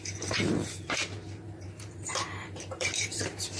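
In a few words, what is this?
spoon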